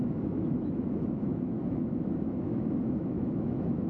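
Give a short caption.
Airliner cabin noise in cruise flight: the steady, even rush of the engines and airflow heard inside the cabin, deep and unchanging.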